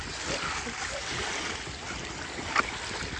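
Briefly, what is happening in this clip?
Small waves lapping on a pebble lake shore with wind on the microphone, and a few light splashes and knocks from a kayak paddle as an inflatable kayak is pushed off and paddled away.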